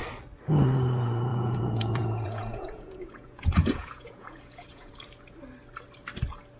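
A steady low-pitched held tone for about two seconds, then a loud splash near the middle as someone steps into the pool, with smaller splashes and water drips after it and a second knock near the end.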